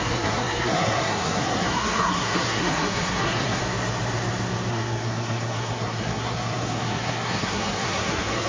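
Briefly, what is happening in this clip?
Class 60 diesel locomotive with an eight-cylinder Mirrlees engine approaching and passing under power.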